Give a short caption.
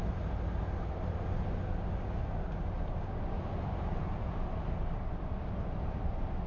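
Scania R520 truck cruising at motorway speed, heard from the cab: a steady low engine drone with tyre and road noise.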